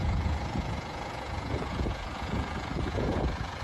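Toyota Dyna truck's 15B four-cylinder diesel engine idling steadily, with irregular low thumps over it in the second half.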